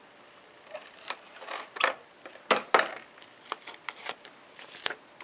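ATG adhesive tape gun being run over paper: irregular clicks and short scraping rasps, the loudest two close together about three seconds in, with paper being handled.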